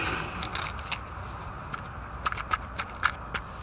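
Handling noise: a series of light, sharp clicks and taps as a wax-dipped tampon fire starter is picked up and handled, coming closer together in the last couple of seconds, after a hiss that fades in the first second.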